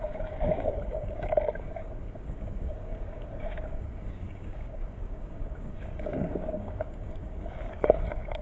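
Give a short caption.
Muffled underwater sound picked up by a submerged camera: a steady hum over a low rumble, with scattered sharp clicks and a few short swishes of movement in the water.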